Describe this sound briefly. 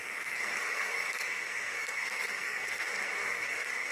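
Steady rushing noise from a helmet camera on a bicycle ride through wet traffic: wind and wet-road noise on the microphone, with a faint steady high whine underneath.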